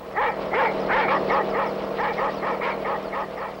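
A small dog yapping in quick, repeated yips, about four a second, over a steady low hum.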